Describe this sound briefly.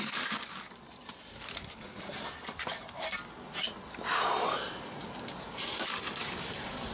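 Scattered knocks, clunks and scrapes of a heavy Land Rover LT230 transfer box casing being heaved and shifted about on the floor.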